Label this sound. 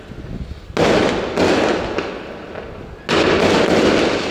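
fireworks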